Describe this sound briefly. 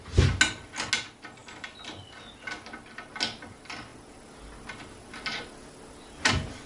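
A 14 mm spanner working the nuts on a light fitting's mounting studs.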